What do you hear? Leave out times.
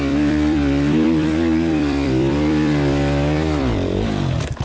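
Suzuki RM-Z 250 motocross bike's single-cylinder four-stroke engine revving hard under load up a steep sandy climb, its pitch rising and falling again and again as the throttle is worked.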